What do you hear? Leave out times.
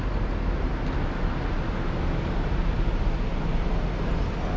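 City street ambience: a steady wash of traffic and passing cars, with passersby talking.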